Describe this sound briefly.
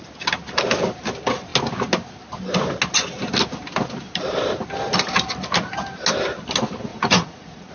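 Plastic gears and parts of a laser printer's drive gear train being worked loose by hand against the metal side frame.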